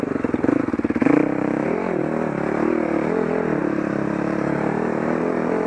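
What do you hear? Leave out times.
A motor vehicle's engine running with its revs rising and falling, with occasional knocks and rattles.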